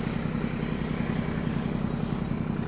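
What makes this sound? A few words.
diesel locomotive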